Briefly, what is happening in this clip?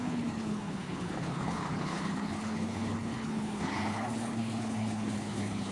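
Heavy truck's diesel engine idling steadily.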